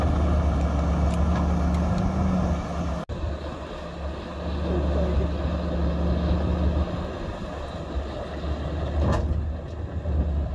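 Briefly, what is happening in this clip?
Diesel engines of heavy earthmoving machines running steadily as a deep, continuous drone.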